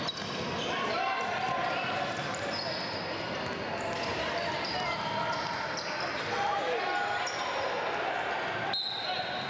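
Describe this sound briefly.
Youth basketball game sounds in a large, echoing gym: a basketball bouncing on the hardwood court, sneakers squeaking, and players and spectators calling out and chattering throughout.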